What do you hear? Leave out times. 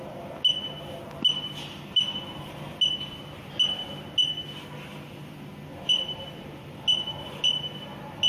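Touchscreen control panel of a TSP-CV1 automated tissue processor beeping at each finger press as the time-setting arrows are tapped.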